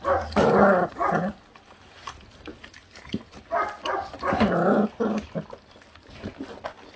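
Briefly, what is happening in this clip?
Month-old feral-dog puppies growling and grumbling in short bouts as they gnaw raw meat and rib bones together, with chewing clicks in between.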